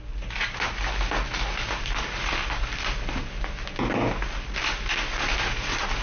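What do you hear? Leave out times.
Plastic bubble wrap crinkling and crackling as it is pulled and unwrapped by hand, in stretches with short lulls between them and a few sharper cracks.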